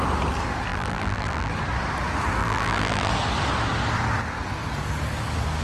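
Road traffic beside a riverside walking trail: a steady wash of passing-vehicle noise, with one vehicle's low engine hum swelling from about four and a half seconds in and loudest near the end.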